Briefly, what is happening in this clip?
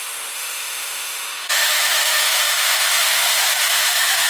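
Workshop power machinery running.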